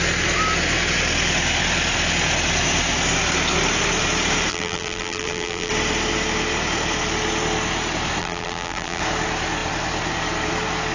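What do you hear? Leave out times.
Farm tractor's diesel engine running steadily under load as it drags a rear-mounted ditching blade through wet mud, cutting a roadside drainage ditch.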